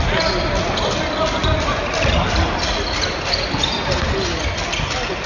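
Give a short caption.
A basketball bouncing repeatedly on a hardwood court as players dribble during live play, over the steady talk and shouts of spectators in a large sports hall.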